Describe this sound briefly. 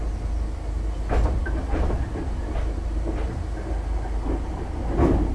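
Inside the motor coach of a Class 313 electric multiple unit: a steady low rumble with irregular clunks and knocks.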